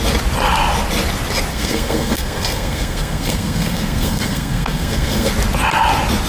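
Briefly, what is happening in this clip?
Knife blade shaving curls down a wooden stick to make feather sticks: a few short scraping strokes, with a couple of sharp clicks as the blade meets the wood.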